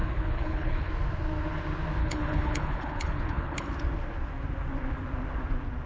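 Wind and road noise from a moving bicycle ride: a heavy, steady low rumble with a steady hum over it. Four sharp ticks come close together a little past the middle.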